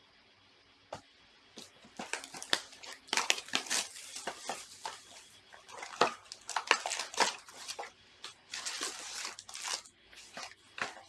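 A cardboard trading-card box being torn open and its card packs pulled out: crinkling and tearing of wrapper and cardboard, starting about one and a half seconds in.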